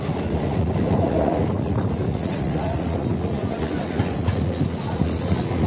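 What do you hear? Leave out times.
Suburban EMU local train running, heard from its open doorway: a steady rumble and rattle of wheels over the track.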